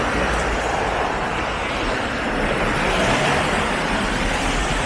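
Steady city street noise, mostly traffic running by, with no single event standing out.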